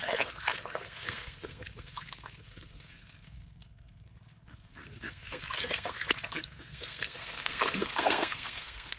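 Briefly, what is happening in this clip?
Hunting dogs rustling and splashing through ditch water and grass while chasing a field rat.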